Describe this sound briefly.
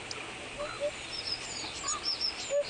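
Several wild birds calling and singing, with short high chirps and trills throughout.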